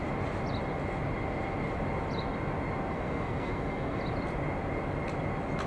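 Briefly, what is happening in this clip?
EMD two-stroke diesel engine of 81 class locomotive 8168 running, with a steady high whine over the low engine note.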